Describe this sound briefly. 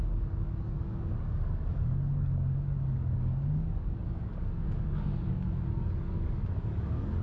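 Road traffic.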